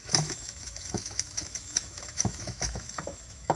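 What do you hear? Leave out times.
Knocks and thuds of a net fish trap (lú) being handled against a wooden boat's deck.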